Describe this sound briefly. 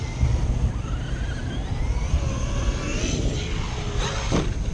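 Traxxas X-Maxx electric RC monster truck's brushless motor whining, its pitch rising and falling as the throttle is worked, over a low rumble.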